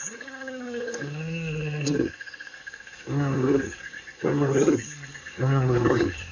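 Lion roaring: a few long moaning calls that slide down in pitch, then after a short pause a run of short deep grunts about one a second. A steady high trill runs underneath.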